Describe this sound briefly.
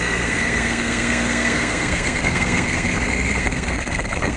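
Motorcycle engine running under way on a cobbled road, its pitch falling and climbing again several times as the bike slows into and pulls out of hairpin bends.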